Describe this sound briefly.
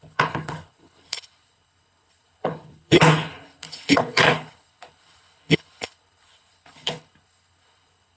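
Carved wooden kömbe cookie mould knocked hard against a wooden table to release the pressed cookie dough: a series of sharp wooden knocks.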